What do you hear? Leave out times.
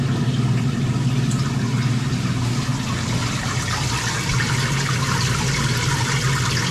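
Water trickling and splashing into a minnow tank, with bubbles rising, over a steady low hum.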